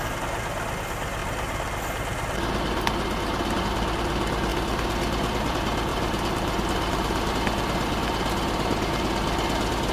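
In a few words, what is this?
tracked vehicle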